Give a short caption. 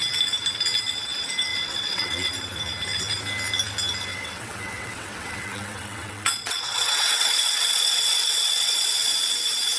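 A forklift's engine runs against a steady machinery whine.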